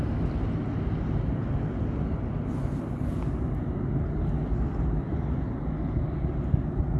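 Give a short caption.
Steady low drone of a passing inland cargo barge's diesel engine, with wind buffeting the microphone.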